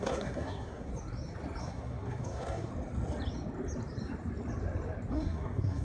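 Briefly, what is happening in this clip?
Outdoor city ambience: small birds chirping often, over a low steady rumble.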